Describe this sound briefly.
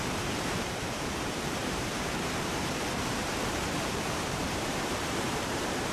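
Iguazu Falls and the swollen Iguazu River: a steady, dense rush of water pouring over the falls and churning below, without a break.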